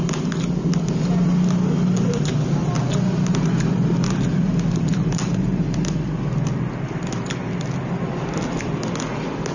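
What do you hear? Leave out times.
Raw rice being chewed: small sharp crunches and clicks of hard grains, irregular and scattered.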